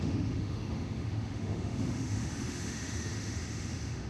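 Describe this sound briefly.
Freight train of covered hopper wagons rolling steadily past, with the deep rumble of wheels on rail and a few sharp clacks at rail joints.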